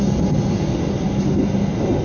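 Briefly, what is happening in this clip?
Interior of a moving passenger train carriage: the steady rumble of wheels on the rails at speed, with a constant low hum and a few faint knocks.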